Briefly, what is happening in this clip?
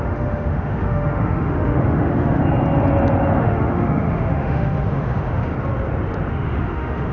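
Boeing 777-300ER on final approach with its gear down, its two GE90-115B engines at approach power.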